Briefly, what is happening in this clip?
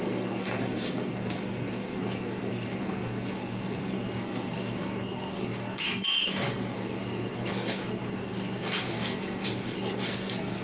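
A handful of sharp metal clanks from a stainless steel cooking pot as its glass lid is lifted off and food is handled in it. The clanks are spread out.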